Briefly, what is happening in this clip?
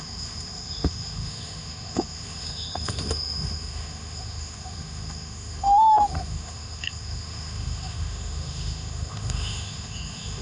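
Outdoor ambience of insects making a steady high-pitched drone over a low rumble, with a few faint clicks.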